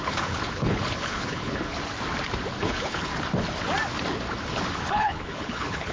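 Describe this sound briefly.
Water rushing and splashing along a racing outrigger canoe's hull as the crew paddles hard, with wind on the microphone. Sharp splashes from the paddles and wash come through now and then.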